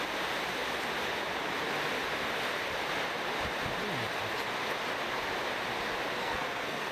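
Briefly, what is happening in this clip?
Torrential rain pounding on the roof of an enclosed station footbridge, heard from inside as a loud, steady roar.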